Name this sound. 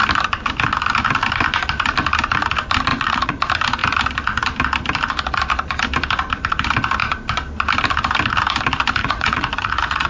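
mechanical keyboard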